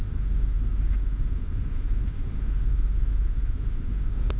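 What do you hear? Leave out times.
Old pickup truck's engine idling, a steady low rumble heard from inside the cab, with a few faint clicks.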